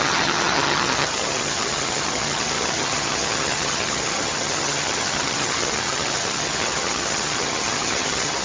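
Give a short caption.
Steady rushing of river rapids and white water below a dam.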